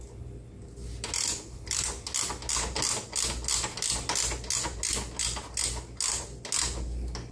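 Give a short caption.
Hand ratchet clicking as it turns a magnetic oil drain plug into a GY6 scooter engine.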